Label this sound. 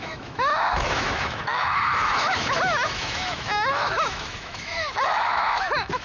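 scream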